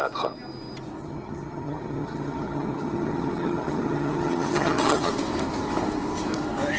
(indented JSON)
{
  "title": "RadioFreeRobots T3 porte d'Orleans",
  "latitude": "48.82",
  "longitude": "2.33",
  "altitude": "74",
  "timezone": "GMT+1"
}